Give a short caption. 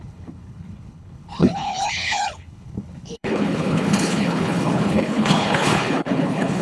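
A toddler's voice.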